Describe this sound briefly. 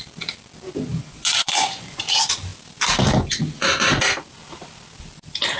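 Thin plastic bottle being peeled and cracked off a block of frozen red juice, crinkling and crackling against the ice in several bursts.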